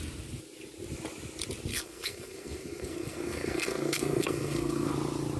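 Knife filleting a tuna: scraping and a series of sharp clicks as the blade works along the fish. A steady low hum joins in about three seconds in.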